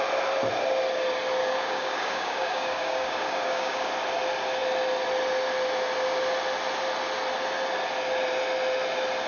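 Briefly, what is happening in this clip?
Handheld heat gun running steadily: a constant blower whine over rushing air, heating a clutch to loosen a press-fit one-way bearing.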